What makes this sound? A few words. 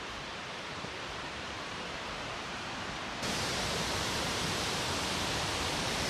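waterfall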